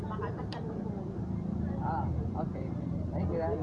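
A woman talking, over a steady low rumble in the background.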